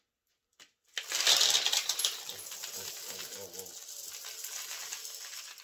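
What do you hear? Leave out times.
Dry food being poured onto a kitchen scale.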